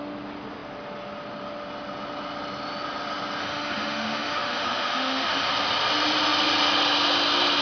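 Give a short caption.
CNC wood router spindle spinning up as machining begins.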